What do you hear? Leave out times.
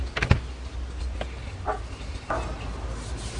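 Handling sounds of a freshly turned wooden handle.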